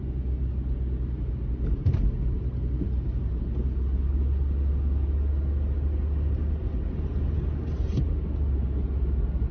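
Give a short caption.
Car driving on the road, heard through a dashcam: a steady low rumble of engine and tyre noise, with a few brief clicks.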